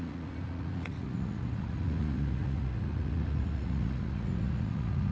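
A single sharp click of a 58-degree wedge striking a golf ball on a chip shot, about half a second in, over a steady low background rumble.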